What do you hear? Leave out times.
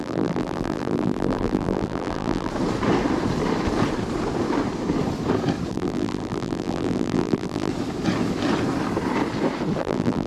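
Continuous scraping hiss of edges sliding over hard-packed groomed snow while riding downhill, with wind on the microphone. Louder scrapes come now and then as the edges bite.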